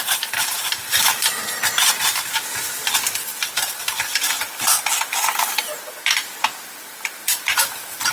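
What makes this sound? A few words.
power screwdriver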